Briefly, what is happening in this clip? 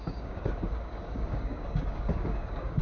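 Indian Railways passenger train running, heard from an open coach doorway.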